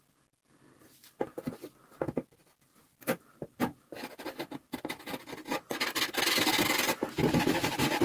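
Gloved hands rubbing a steel knife blade cut from an old saw blade: a few light handling knocks, then continuous scratchy rubbing from about four seconds in, growing louder near the end.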